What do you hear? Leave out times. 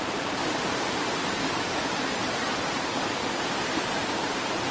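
Waterfall and the stream cascading over rocks below it: a loud, steady rush of falling water.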